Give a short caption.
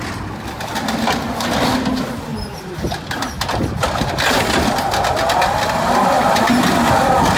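Natural-gas automated side-loader garbage truck at work: the engine rises and falls in pitch as the hydraulic arm dumps a cart into the hopper and reaches for the next, with several sharp bangs and clatters. The truck's air brakes hiss as it pulls up between carts.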